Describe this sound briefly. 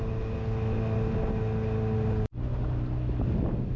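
Boat motor running steadily, with wind buffeting the microphone.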